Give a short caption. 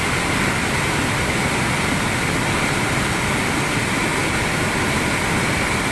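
A river in monsoon flood, its muddy brown water rushing past with a steady, even noise.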